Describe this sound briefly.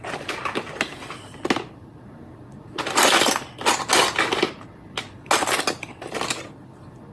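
Small clay cutters being picked through and handled: a string of sharp clicks and short clattering rattles.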